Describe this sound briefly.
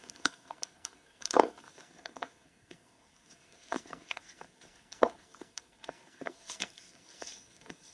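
Handling noises: irregular knocks of shoes being set down on wooden closet shelves, with rustling and crinkling between them.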